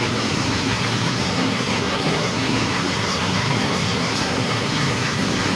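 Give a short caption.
A motor running steadily: a continuous mechanical drone with a low, even hum.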